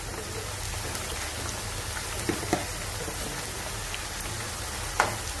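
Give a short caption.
Eggplant slices frying in hot oil in a frying pan: a steady sizzle, with a few sharp clicks and pops scattered through it.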